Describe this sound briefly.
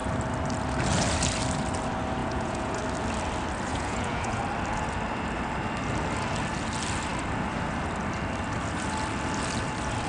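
Steady rush of moving water, with a few louder splashes and the faint drone of a distant motorboat that comes and goes.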